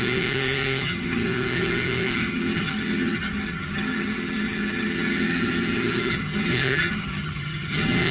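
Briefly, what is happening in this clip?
Snowmobile engine running at steady revs. The revs dip and waver a few times.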